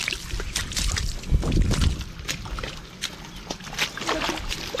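Footsteps squelching and sucking in wet tidal mud, a run of short wet clicks and squishes, over a low rumble that swells about one and a half seconds in.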